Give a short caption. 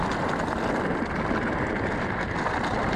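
Mountain bike rolling fast down a rocky gravel trail: a steady rush of tyre crunch, bike rattle and wind on the microphone.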